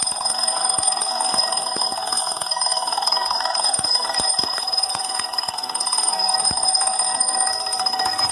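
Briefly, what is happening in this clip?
Eurora mechanical wind-up twin-bell alarm clock ringing: the hammer rattles rapidly between its two metal bells in a steady ring.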